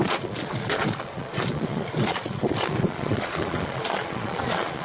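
Footsteps on a gravel path, irregular steps about two or three a second.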